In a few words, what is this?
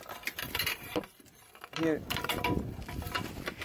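stones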